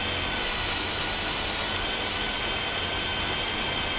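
Electric drill spinning the pinion of a Chrysler 9.25 rear axle with its new 3.92 ring and pinion, turning the ring gear against a rag's drag: a steady whine of the drill motor and meshing gears. The gears are being run to roll a gear-marking-compound contact pattern while setting up the axle.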